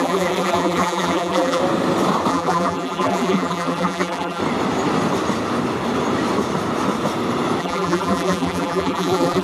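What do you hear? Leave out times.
Intermodal freight train of pocket wagons loaded with truck trailers rolling steadily past, a continuous noise of wheels running on the rails.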